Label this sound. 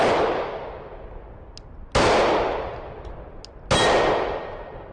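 pistol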